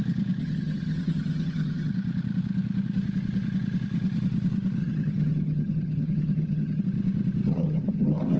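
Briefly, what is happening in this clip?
Yamaha R1 inline-four engine running through a Graves aftermarket carbon-fibre exhaust.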